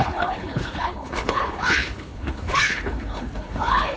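Children's voices and chatter, with two high, excited calls about two and three seconds in.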